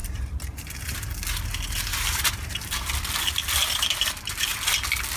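Thin plastic bag crinkling and rustling in the hands, in irregular crackles that grow busier in the second half, over a steady low rumble.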